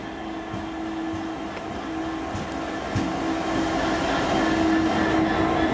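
Class 66 diesel-electric locomotive running light engine past at close range, its EMD two-stroke V12 diesel running with a steady drone that grows louder as the cab draws level, then holds. There is a sharp click about halfway through.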